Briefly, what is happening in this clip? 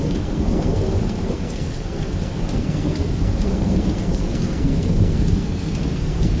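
Light rain.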